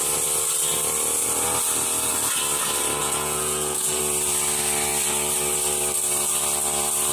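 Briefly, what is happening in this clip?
A backpack brush cutter's engine running steadily at high speed while the blade cuts through grass and brush, its pitch dipping slightly now and then.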